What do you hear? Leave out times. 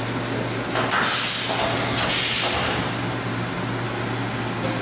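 LK Machinery TC-1200 vertical CNC drill-tap center starting its cycle.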